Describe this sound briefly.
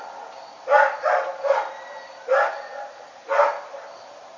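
A dog barking in bouts.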